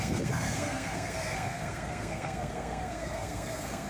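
A siren sounding a quickly repeating falling tone, about two sweeps a second, over a steady background rumble, with voices near the start.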